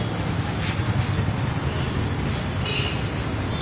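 Steady street traffic noise, led by a low engine rumble that holds even throughout.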